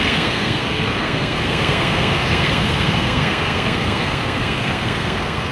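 Ocean surf breaking and washing up a sandy beach: a steady rushing that drops away slightly near the end.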